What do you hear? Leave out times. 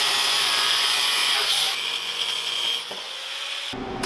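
Angle grinder cutting through steel flat-stock bracket: a loud, steady high whine with a hiss.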